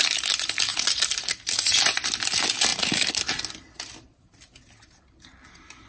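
A Panini Donruss trading-card pack's plastic wrapper being torn open and crinkled in the hands: dense crackling with sharp clicks for about four seconds.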